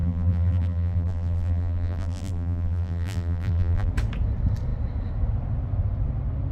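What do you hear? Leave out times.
Footsteps scuffing and crunching on a concrete driveway over a steady low rumble of wind and handling on the microphone.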